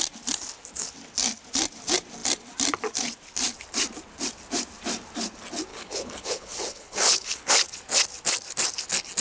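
Rapid scraping strokes of blades scaling a whole salmon on a wooden table, about three or four strokes a second, with loose scales rasping off the skin.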